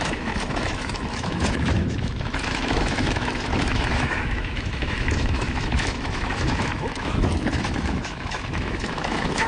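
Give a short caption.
Mountain bike descending a rough trail: tyres rolling over rocky ground, the bike rattling with many sharp knocks over the bumps, and wind rushing over the microphone.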